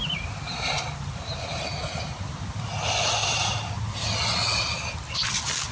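A person breathing hard after the exertion of hand-drill fire making: several deep, hissing breaths about a second apart. Near the end comes a cluster of sharp clicks as the wooden fire set is handled.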